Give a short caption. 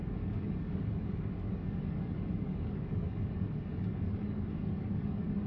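Airliner's engines running at low, steady power, heard inside the cabin as the plane taxis.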